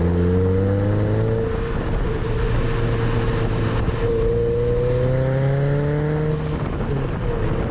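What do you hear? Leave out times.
Exhaust note of a Nissan Note Nismo S's 1.6-litre four-cylinder while driving. On the stock stainless muffler it holds a steady pitch.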